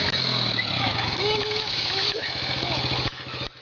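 Small engine of a child's four-wheeler (ATV) running, its low hum strongest in the first second and then fading, under a steady rushing noise.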